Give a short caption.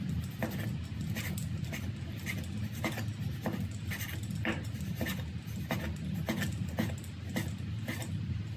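Steel cleaver chopping green onions on a wooden cutting board.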